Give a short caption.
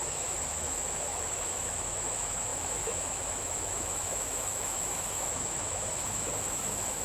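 Insects calling in one unbroken high-pitched drone over the steady rush of a small mountain stream.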